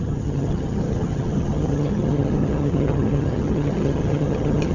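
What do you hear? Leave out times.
Streetcar running along its track, heard from inside the car: a steady low rumble of wheels on rail, with scattered clicks and knocks from the wheels and running gear.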